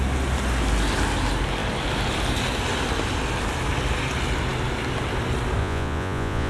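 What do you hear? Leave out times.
A motor vehicle passing on a wet street in the rain.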